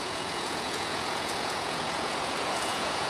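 Steady outdoor background noise, an even hiss-like hum with no distinct events.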